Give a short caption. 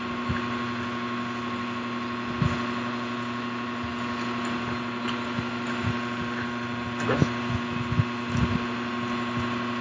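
Soft, scattered chewing and mouth sounds of people eating fried street food by hand, over a steady electrical hum.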